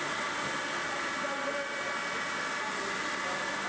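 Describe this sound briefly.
Soraluce SLP 8000 CNC bed milling machine running under power: a steady whirring hum with several steady whining tones over it.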